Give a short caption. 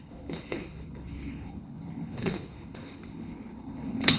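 Plastic drip-irrigation tubing and fittings being handled and cut with scissors: about eight sharp clicks and snips, spaced irregularly.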